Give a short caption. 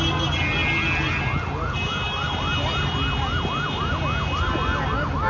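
Emergency vehicle siren in a fast yelp.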